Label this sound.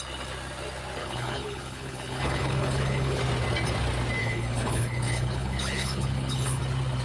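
diesel engine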